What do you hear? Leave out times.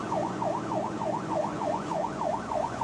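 Fire engine siren sounding a fast yelp.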